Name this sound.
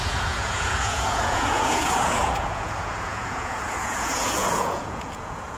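passing car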